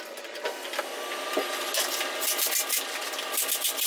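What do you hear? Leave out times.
Hand tools and metal parts clicking and clinking during work on an engine.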